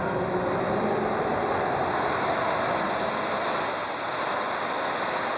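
Radio-controlled model jet's engine running on the ground: a steady rushing blast of air with a thin high whine that rises about two seconds in.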